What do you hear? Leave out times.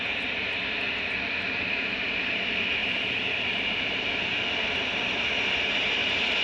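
Airbus A319 turbofan engines running at taxi power as the airliner taxis close by: a loud, steady jet roar with a high whine on top.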